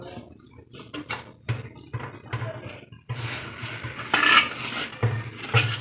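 Steel ladle scraping and knocking against the inside of a clay handi pot as chicken curry is scooped out, in irregular clinks, with the loudest clatter about four seconds in.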